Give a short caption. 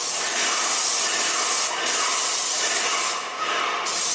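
Paint sprayer spraying paint: a steady hiss, broken by many brief gaps.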